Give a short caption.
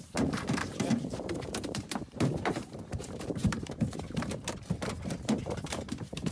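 A small shark, freshly landed, thrashing on the floor of a small aluminium boat, its body and tail slapping and knocking against the metal hull in quick irregular thuds.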